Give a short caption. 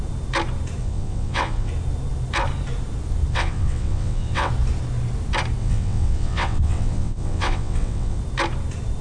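Mechanical clock ticking at a steady, even rate, over a faint constant low hum.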